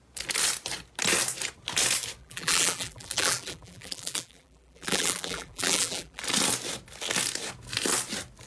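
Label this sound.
slime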